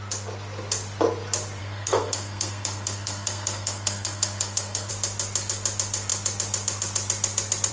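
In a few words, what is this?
strobe light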